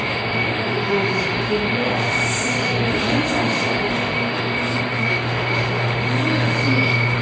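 Steady low room hum of an indoor gallery, with faint, distant voices of other people now and then.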